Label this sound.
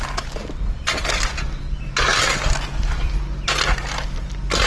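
gravel crunching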